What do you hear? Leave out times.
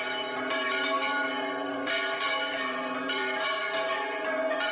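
Bronze church bells ringing a repique: several bells struck rapidly and irregularly, their tones overlapping into a continuous, loud ringing, heard up close in the bell tower.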